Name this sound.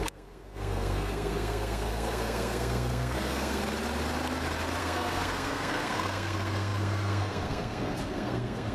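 bus engine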